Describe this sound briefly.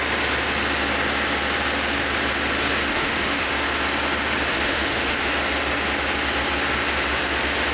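Okuma Impact LU25 CNC lathe running its spindle with a workpiece in the chuck: a steady loud whir with a low hum and a few thin high tones.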